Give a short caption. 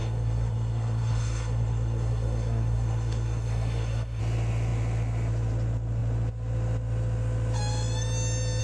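Skid-steer loader's engine running steadily, heard from inside the cab while it works hay bales, with a loud low hum.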